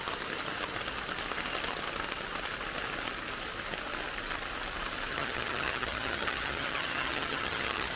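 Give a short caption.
Heavy rain falling steadily on a paved street and wet pavement, a downpour under an amber rainstorm signal, with vehicles passing on the wet road.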